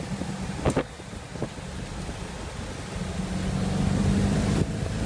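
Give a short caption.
Road noise inside a moving car: a steady low rumble of tyres and engine, with irregular gusts of wind noise on the microphone.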